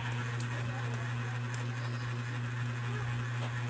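A steady low hum under quiet eating sounds as noodles are eaten, with a few light clicks of a spoon on the plate.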